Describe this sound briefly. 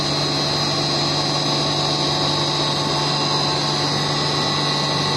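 Electric centrifugal water pumps of an HVAC plant running with a steady low hum, a thin high whine above it.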